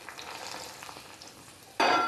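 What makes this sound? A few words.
cooking pot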